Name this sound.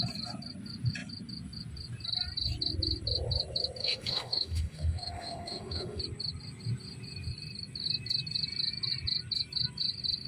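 cricket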